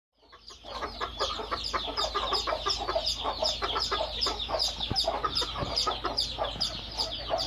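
Old English Game bantams clucking and chattering, with many short high calls overlapping in a fast, dense run, several a second, over a low steady hum. The sound fades in about half a second in.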